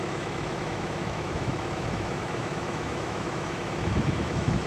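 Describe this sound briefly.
VW Amarok's four-cylinder turbo-diesel idling steadily as the truck creeps nose-down over a steep drop.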